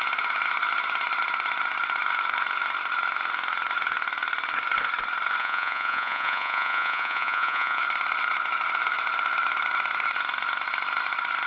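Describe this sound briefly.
80cc two-stroke motorized-bicycle engine running steadily under way, a constant drone.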